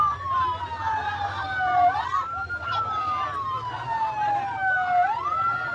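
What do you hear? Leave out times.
Ambulance siren wailing in a repeating cycle: a quick rise in pitch.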